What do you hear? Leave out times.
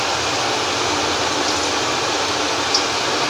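Semolina pakoras deep-frying in hot oil in an aluminium kadhai, a steady sizzle.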